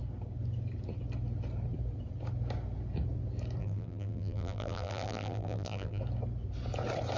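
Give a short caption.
Close-miked chewing of a burger: biting and wet mouth clicks.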